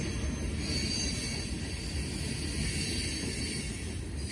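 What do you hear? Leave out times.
A freight train of tank cars and covered hoppers rolls past, its wheels giving a steady rumble on the rails. Faint high-pitched wheel squeals come and go over the rumble.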